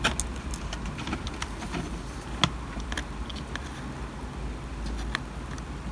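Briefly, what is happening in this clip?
Small sharp clicks and taps of a hobby knife tip and fingers handling tiny plastic strips on a card model building, three of them sharper than the rest, over a low steady hum.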